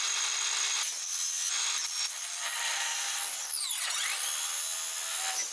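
DeWalt 20V XR cordless circular saw cutting lengthwise through a corrugated polycarbonate greenhouse panel, running steadily with a loud, harsh, high-pitched rasp. In the last two seconds its whine sweeps down and up, then the sound cuts off suddenly.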